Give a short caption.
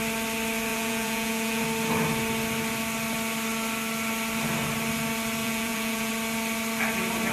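Boxhole raise boring machine running while drilling: a steady, loud hum of constant pitch with several overtones over a hiss, with a few faint scraping sweeps.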